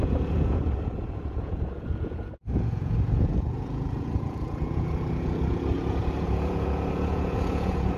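Motorcycle engine running while the bike is ridden along a road, its pitch drifting gently up and down with speed. The sound breaks off for an instant about a third of the way in.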